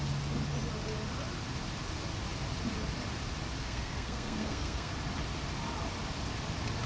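Steady hiss of rain falling during a thunderstorm, with one sharp knock right at the start.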